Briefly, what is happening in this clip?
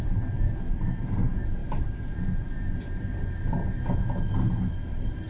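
Alstom Citadis tram running, heard from the driver's cab.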